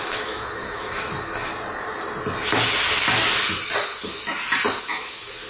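Hot oil in a kadai sizzling through a tempering of mustard seeds, dal and curry leaves, with a loud burst of sizzling about two and a half seconds in as chopped green chillies go into the oil, fading over the next couple of seconds. Light clicks and scrapes of the stirring spoon against the pan come through now and then.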